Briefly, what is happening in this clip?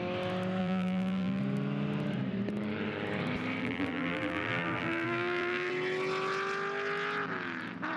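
Several historic racing cars accelerating hard along the circuit, engines revving high, the pitch climbing and falling back sharply at each upshift several times, with more than one engine heard at once.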